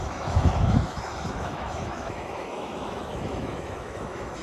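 Handheld propane torch burning with a steady rushing hiss as its flame scorches the surface of carved pine, burning off the wood fuzz. A louder low rumble comes about a second in.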